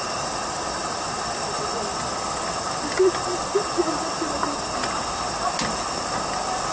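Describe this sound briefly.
Soft handling sounds of fingers tying a mesh lantern mantle's wire tie onto the burner.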